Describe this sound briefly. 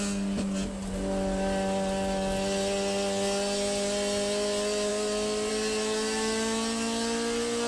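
Sport compact race car engine heard on board at sustained high revs.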